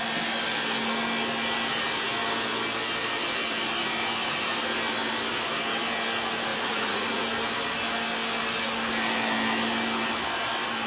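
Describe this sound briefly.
Shark Lift-Away upright vacuum cleaner running on carpet with a steady motor hum and rush of suction.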